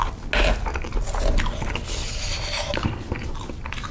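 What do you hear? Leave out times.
A person eating close to the microphone.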